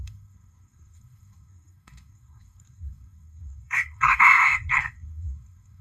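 Rooster crowing once, a short crow of about half a second in three broken parts, starting a little past the middle.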